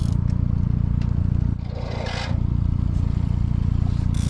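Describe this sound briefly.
Steady low rumble of the boat's outboard motor running at trolling speed, with a few short scrapes and clatters of gear or the camera being handled.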